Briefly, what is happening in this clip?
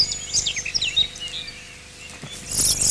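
Mistle thrush nestlings begging at the nest as the parent arrives with food: a run of thin, squeaky calls.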